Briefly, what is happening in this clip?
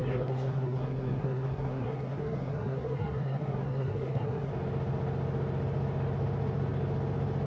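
Kenworth W900L semi truck's diesel engine running steadily at highway speed, with tyre and wind noise.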